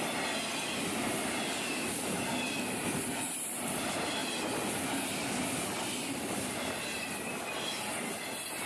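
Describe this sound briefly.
Florida East Coast Railway freight train's cars rolling past at speed: a steady rumble and rattle of wheels clicking over the rail joints, with a high squeal from the wheels riding over it.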